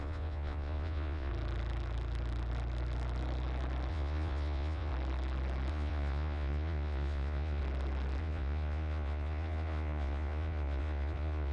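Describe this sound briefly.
Arctic Cat ATV engine running steadily while riding.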